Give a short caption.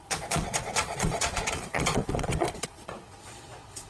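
Chef's knife chopping garlic and fresh herbs on a wooden cutting board.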